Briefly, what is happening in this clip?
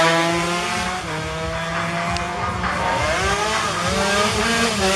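Several two-stroke race motorcycles running at high revs, more than one engine heard at once. Their pitch climbs through each gear and drops repeatedly as the riders shift and brake.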